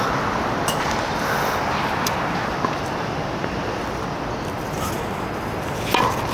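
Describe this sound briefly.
A tennis ball bouncing on a hard court: a few short, sharp knocks.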